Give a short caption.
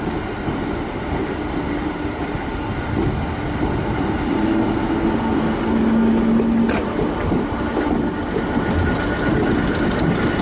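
Passenger multiple-unit trains moving slowly through a station, their wheels clacking over rail joints and points, with a steady drone of motors underneath. One of the trains is a Merseyrail Class 508 electric unit.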